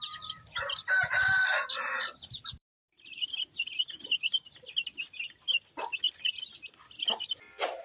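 A loud chicken call during the first two or three seconds, then a flock of young chicks peeping rapidly in many short, high chirps as they feed at a trough. A short whoosh comes near the end.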